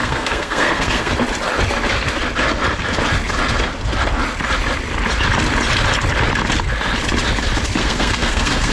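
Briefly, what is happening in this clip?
Mountain bike riding fast down a dirt forest trail: tyres rolling over earth and leaf litter, with continual rattling and knocks from the bike over roots and bumps.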